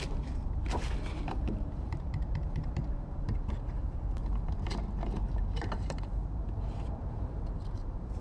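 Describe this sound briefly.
Light plastic clicks and taps from handling a Peugeot 206 CC rear fog light, with the twist-lock bulb holder being turned out of the lamp housing.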